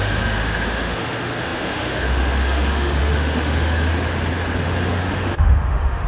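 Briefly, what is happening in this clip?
Street traffic.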